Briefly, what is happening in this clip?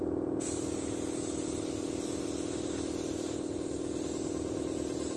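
Gravity-feed compressed-air paint spray gun hissing as it sprays.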